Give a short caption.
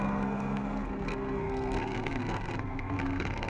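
Four-cylinder hot hatch engine heard from inside the cabin on track, pulling steadily and rising in pitch.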